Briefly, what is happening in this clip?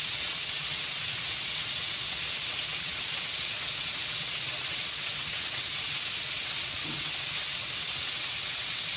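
Onions, tomatoes and bell peppers sizzling steadily on a hot stovetop griddle.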